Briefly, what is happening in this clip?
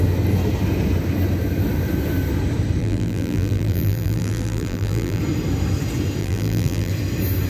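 Double-stack intermodal freight cars rolling past: a steady rumble of steel wheels on rail.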